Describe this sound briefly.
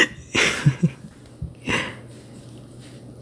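A man laughing softly.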